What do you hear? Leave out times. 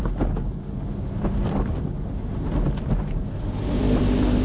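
Cloth mitter curtains and wrap brushes of a Peco soft-cloth car wash tunnel slapping and rubbing over a car, with spraying water, heard from inside the car.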